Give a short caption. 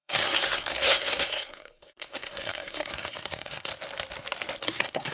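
Plastic bag of Lego pieces being handled and opened, the plastic crinkling and the loose bricks clicking and rattling inside.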